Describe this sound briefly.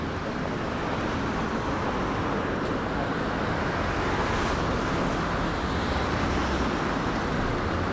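Steady road traffic on a busy city street: a continuous rushing noise of passing cars and other vehicles, with a low engine rumble that swells and fades a few times.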